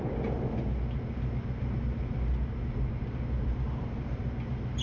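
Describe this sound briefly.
Electric train running: a steady low rumble with an even hum and a few faint knocks.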